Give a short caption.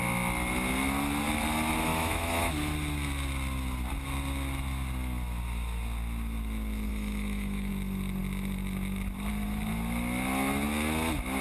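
Ducati Streetfighter's L-twin engine at race pace, heard from a camera on the bike: the revs climb and fall through gear changes and corners, with several sudden jumps in pitch. A steady low wind rumble on the microphone runs underneath.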